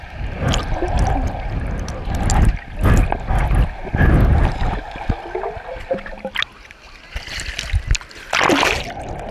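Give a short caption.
Sea water splashing and sloshing around a camera held at the surface, which dips in and out of the water, with muffled underwater rushes and bubbling between irregular loud splashes.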